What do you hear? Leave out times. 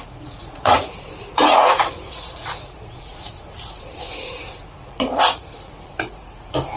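A spoon stirring grated beetroot and sugar in a frying pan, with about ten irregular scrapes and knocks against the pan.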